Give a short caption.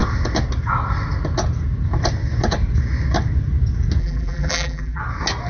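Sharp metallic clicks and light jangling of keys being worked in a front-door lock.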